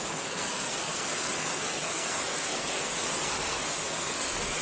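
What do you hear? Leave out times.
Heavy downpour of rain: a dense, steady hiss that does not let up.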